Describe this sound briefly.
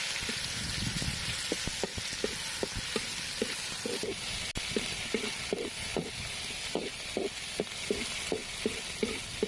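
Chopped garlic, chili and shallots sizzling in hot oil in a wok.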